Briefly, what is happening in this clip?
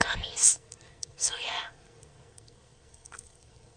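Chewing and biting gummy pizza candy, with sticky mouth sounds coming in scattered short bursts separated by quiet stretches.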